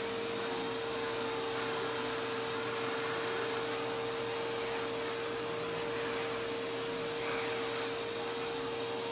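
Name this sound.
vacuum cleaner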